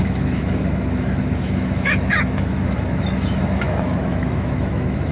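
A steady low engine hum, with two short gull calls in quick succession about two seconds in.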